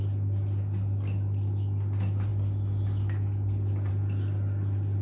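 A cloth rubbing and wiping the plastic motor housing of a hang-on-back aquarium filter, giving a few faint scuffs and small clicks, over a steady low hum.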